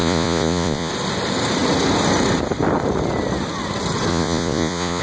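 Farmall tractor engine running steadily as it passes close by, pulling a parade float, with a short sharp click about two and a half seconds in.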